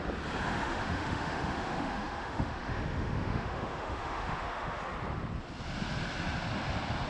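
Small sea waves breaking and washing up a pebble beach, the wash swelling about half a second in and again around five and a half seconds in. Wind buffets the microphone throughout.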